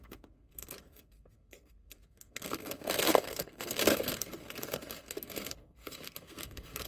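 Clear plastic bag crinkling and rustling as a thin metal cutting die is worked out of it: scattered crackles at first, then denser, louder crinkling from about two and a half seconds in, with a short pause near the end.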